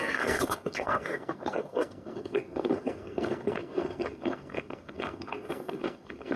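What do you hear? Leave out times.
Close-up crunching and chewing of crisp raw green mango.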